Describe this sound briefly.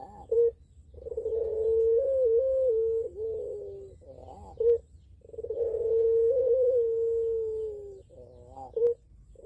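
Puter pelung, a long-cooing Barbary dove, cooing over and over.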